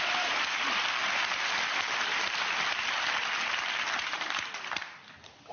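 Studio audience applauding steadily, then dying away about four and a half seconds in.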